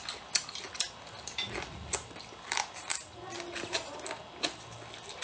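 Close-up eating sounds: chewing and mouth smacks as rice and braised meat are eaten off chopsticks and from bowls. They form an irregular patter of sharp clicks, with a denser cluster near the end.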